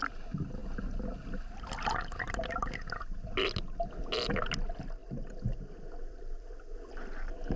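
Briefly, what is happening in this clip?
Water heard underwater through a submerged camera.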